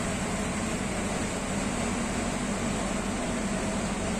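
Steady engine and road noise of a moving vehicle, heard from inside it, with a constant low hum.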